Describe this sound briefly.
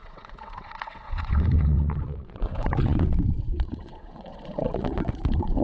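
Muffled water noise picked up by a submerged camera: low, uneven rumbling that swells and fades, with a few short knocks.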